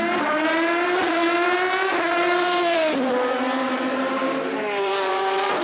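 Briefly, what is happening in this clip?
Endurance race cars, Le Mans prototypes and Porsche GT cars, at full throttle.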